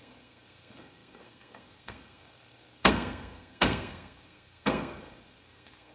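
Plastic overhead console being pushed up by hand into the roof of a 2015 Chevrolet Silverado cab: a few faint clicks, then three sharp knocks about a second apart as it is pressed home into its clips, each dying away over about half a second.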